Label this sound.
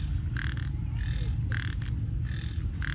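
frog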